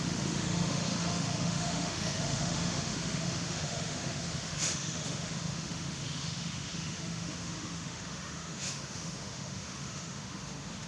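Steady low motor hum that slowly fades, with a few short sharp clicks.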